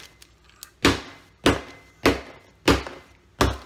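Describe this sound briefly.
A metal meat-tenderizer mallet pounding lemongrass stalks in a plastic bag on a plastic cutting board, bruising them.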